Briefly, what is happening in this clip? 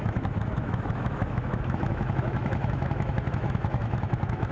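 Lanz Bulldog tractor's single-cylinder two-stroke engine running steadily under heavy load as it drags a sled of old tyres through mud.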